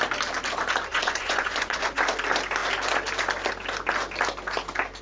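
Audience applauding: many people clapping at once, loudest at the start and fading toward the end.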